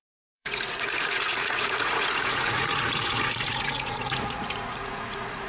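A thin stream of water draining out of a hydroponic reservoir's drain hole and splashing into a plastic bucket, trickling steadily. It is the old nutrient solution being emptied before a nutrient change. The sound starts about half a second in after a short dropout, is strongest in the middle, and eases a little near the end.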